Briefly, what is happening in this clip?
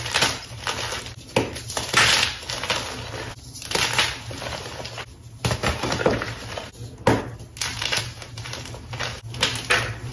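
Soft white chalk blocks crushed and crumbled in the hands: dense, irregular crunching and crackling.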